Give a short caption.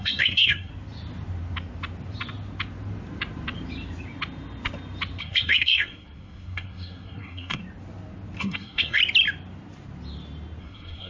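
Caged bulbul singing.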